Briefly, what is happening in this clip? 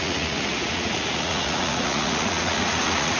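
Cooling tower running: a steady, even rushing noise of the belt-driven fan and the water falling through the tower. The drive runs on a newly replaced motor pulley, and it runs smoothly.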